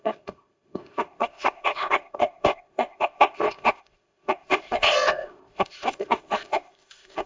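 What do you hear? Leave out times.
Chicken cackling.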